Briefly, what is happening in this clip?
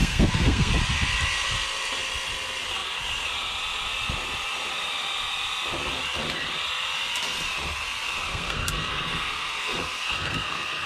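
Small power saw running steadily as small trees are cut down.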